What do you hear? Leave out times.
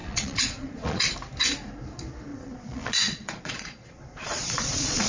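Plastic pipe being cut with a hand pipe cutter.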